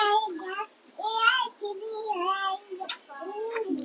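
A faint, high-pitched voice in the background, heard in four short phrases with the pitch rising and falling.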